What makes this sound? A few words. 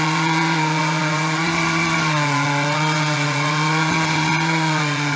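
chainsaw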